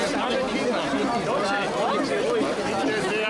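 Crowd chatter: several people talking at once in overlapping voices.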